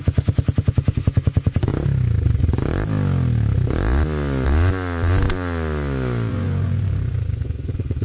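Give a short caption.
Honda CBR150R's carbureted 150cc single-cylinder engine running through an NJT Racing tri-oval exhaust with its dB killer removed, under way and accelerating through the gears.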